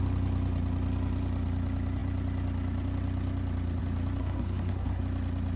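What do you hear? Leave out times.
Outboard motor idling steadily with its cowling off, cooled from a garden hose.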